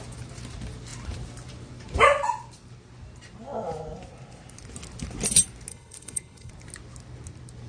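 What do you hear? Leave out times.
A dog barking in the background.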